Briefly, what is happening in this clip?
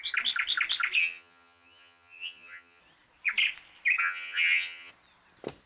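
A songbird singing three phrases, each opening with a few spaced notes and running into a quick trill.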